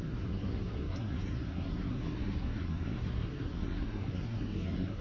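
Boeing 747-400 flight-deck noise on final approach: a steady rush of airflow and engine noise.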